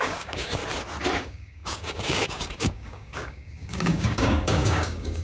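A metal car grille being handled on a metal-topped workbench: irregular clattering, knocks and scraping as it is gripped, lifted and turned over, with one sharp knock about four seconds in.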